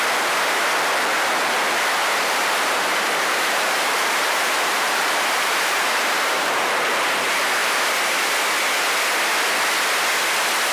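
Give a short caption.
Steady rush of freefall wind blasting across a skydiving camera's microphone.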